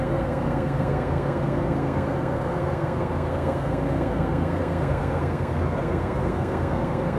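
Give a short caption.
Berns Air King 20-inch box fan running steadily: a low motor hum with a few steady tones under the rush of air from its spinning blades. The old fan runs smoothly without any added oil.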